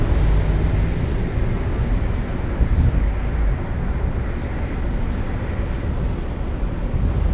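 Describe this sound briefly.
Steady low rumble of a car's engine and road noise, heard from inside the car.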